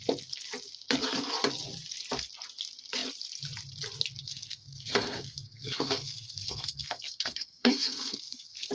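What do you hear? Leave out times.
Wooden spatula stirring and mashing roasted eggplant into a wet masala in a nonstick kadai, in irregular squelches and scrapes against the pan. A low hum comes and goes underneath.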